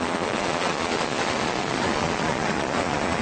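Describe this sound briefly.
Ocean surf.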